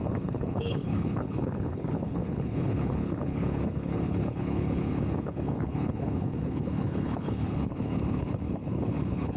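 Wind buffeting the microphone of a phone carried on a moving motorcycle, a steady rushing noise, with the motorcycle's engine running underneath.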